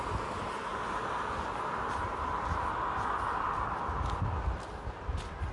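Steady hiss of wet-street traffic noise that fades about four and a half seconds in, with a few soft, low footstep thumps near the end.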